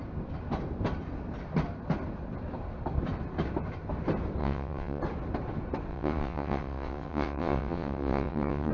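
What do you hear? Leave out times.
Bangladesh Railway passenger train running along the track, its wheels clattering over the rail joints in a steady rumble broken by many sharp clicks, heard close from an open carriage window.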